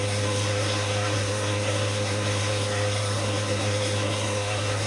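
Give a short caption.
Outboard motor running steadily at speed, an unbroken engine drone, over the rush of the boat's churning wake.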